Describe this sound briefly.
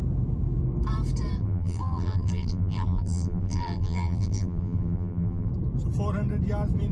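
Steady low rumble of a car's engine and tyres heard from inside the cabin while cruising at around 40 mph.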